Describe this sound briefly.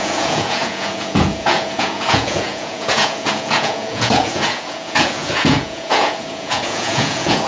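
Canister vacuum cleaner running steadily, a constant hiss of suction with a steady motor whine, as its nozzle is pushed over a rug. Frequent short knocks and clacks sound throughout.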